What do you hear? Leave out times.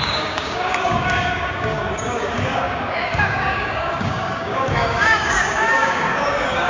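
Basketball being dribbled on a hardwood gym floor during a game, with sneakers squeaking and players and spectators shouting, all echoing in a large gymnasium.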